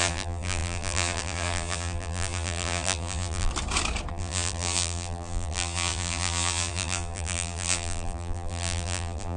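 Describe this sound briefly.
Steady low rumble of a car heard from inside the cabin, with repeated irregular crinkling and scraping as takeout food packaging is handled.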